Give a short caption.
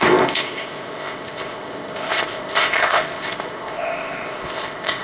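Books and boxes being handled.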